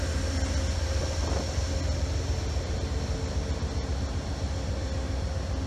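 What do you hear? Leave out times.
Amtrak GE Genesis P42DC diesel locomotives running steadily at close range.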